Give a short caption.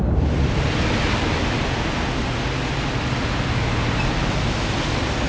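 Steady outdoor background noise: a low rumble.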